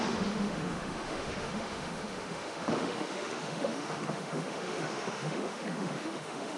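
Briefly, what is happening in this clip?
River water rushing and splashing over a shallow, rocky riffle around a drifting inflatable boat, with a few sharp knocks.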